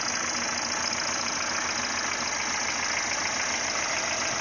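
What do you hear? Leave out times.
MTZ-50 tractor's four-cylinder diesel engine running steadily.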